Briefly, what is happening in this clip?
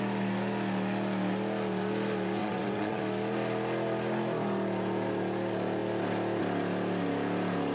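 Chevy mud truck's big-block V8 held at high revs, its tires spinning and slinging mud while the truck makes almost no headway.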